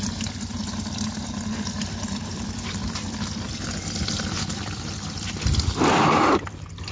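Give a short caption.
Water splashing and dripping as muddy plastic toy vehicles are lifted and rubbed in a tub of water, with irregular knocks of plastic.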